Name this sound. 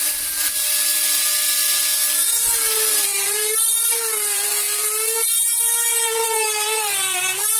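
power saw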